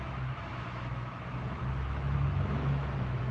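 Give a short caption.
Wheel loader's diesel engine working, its pitch rising and falling as it drives into a pile of road salt and lifts a loaded bucket.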